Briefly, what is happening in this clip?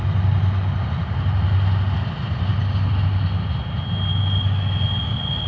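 Diesel locomotives of a passenger train running in the distance: a low rumble that swells and dips and slowly fades as the train moves away.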